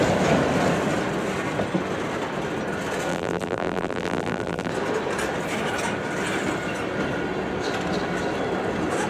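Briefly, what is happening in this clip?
Freight cars rolling past close by.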